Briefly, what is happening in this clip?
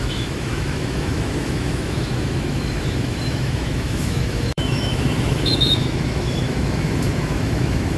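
Steady city street traffic noise, a continuous low rumble of passing engines.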